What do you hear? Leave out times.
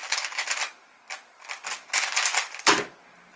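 MoYu WRM v9 Maglev magnetic 3x3 speedcube turned very fast in bursts of rapid clacking layer turns, with brief pauses between bursts.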